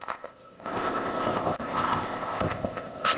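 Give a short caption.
Skateboard wheels rolling on concrete with a steady rumble, broken by clacks and slaps of the board hitting the ground.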